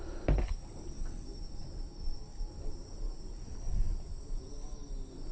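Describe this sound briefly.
Crickets chirping in a steady high trill.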